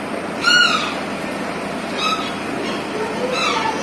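An animal calling: three short, high-pitched calls about a second and a half apart, the first the loudest.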